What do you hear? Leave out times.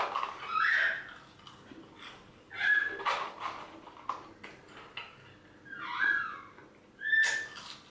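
Close-up eating sounds: crunching and chewing of a crispy fried chicken sandwich and French fries, with irregular crisp crunches.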